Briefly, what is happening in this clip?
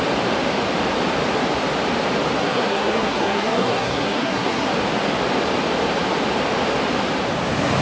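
Rain-swollen waterfall in flood: a steady, dense roar of rushing, falling water.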